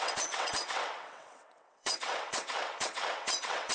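Ruger LCP II .22 LR pocket pistol being fired: three quick shots, then after about a second's pause five more at about two a second, each crack followed by a short metallic ring and a fading echo.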